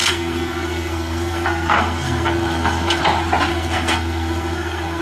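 Caterpillar 315C excavator's diesel engine running steadily with a constant hum, while several sharp knocks sound as the bucket dumps soil and stones into a dump truck's bed.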